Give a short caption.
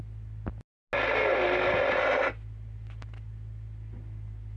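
CB radio receiver on FM, a steady low hum through the speaker with faint scattered clicks.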